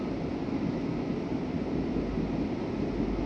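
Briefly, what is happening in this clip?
Freight train rolling past, a steady rumble of wheels and cars on the rails.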